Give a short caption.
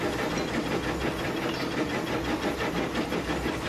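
Steam locomotive chuffing in a steady rhythm with hissing steam.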